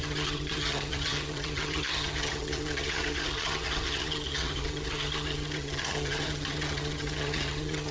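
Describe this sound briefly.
4x4x4 Rubik's cube being scrambled by hand.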